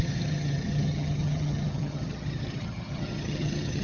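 Street traffic: a motor vehicle's engine running close by with a low hum, strongest for the first two seconds and then fading, over the steady noise of the avenue.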